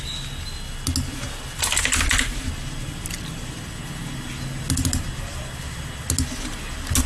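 Typing on a computer keyboard: a quick run of keystrokes about two seconds in, then a few single taps, over a low steady hum.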